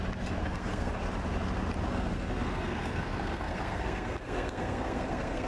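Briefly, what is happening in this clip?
Military 6x6 cargo truck engines idling, a steady low hum, with a few short knocks.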